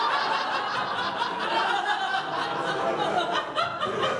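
Audience laughing at a punchline, many people at once.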